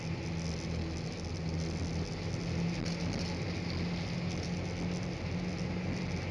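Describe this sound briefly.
Car tyres humming on an open steel grid bridge deck, heard from inside the car: a steady hypnotic drone over road noise.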